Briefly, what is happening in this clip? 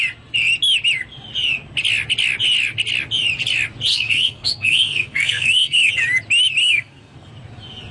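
Chinese hwamei (Garrulax canorus) singing loudly.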